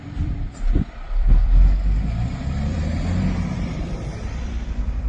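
Scania S-series articulated lorry pulling away close by. Its diesel engine runs with a deep, steady rumble that swells about one and a half seconds in, after a short thump about a second in.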